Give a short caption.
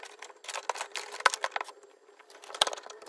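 Scattered rustles and clicks as fabric bedding and cage parts are handled.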